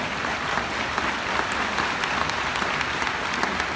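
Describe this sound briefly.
Large concert audience applauding: dense, steady clapping.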